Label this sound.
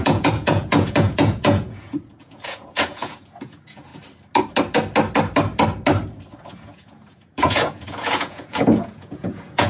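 hammer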